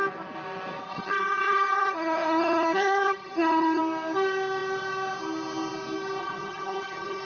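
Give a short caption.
Truck air horns sounding almost without a break as a convoy of lorries rolls past, several horns at once.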